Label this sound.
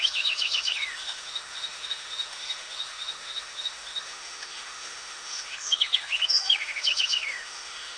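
songbird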